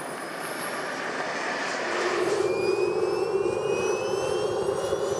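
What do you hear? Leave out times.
Model jet turbines running.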